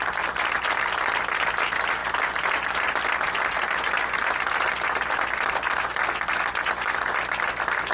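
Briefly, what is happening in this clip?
Audience applauding: many people clapping together at an even level.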